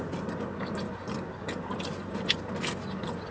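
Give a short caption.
Someone eating from a foam takeout box: a fork scraping and tapping in the container and a run of short clicks and mouth sounds from chewing, over a steady low hum.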